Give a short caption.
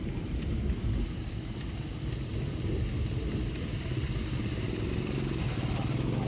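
Motor scooters riding through floodwater, their engines running as they pass, with water thrown up from the wheels.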